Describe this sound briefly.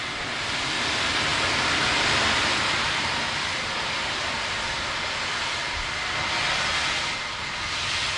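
Class 52 steam locomotive hissing steadily as steam blows from its open cylinder drain cocks, clearing condensed water while it moves slowly.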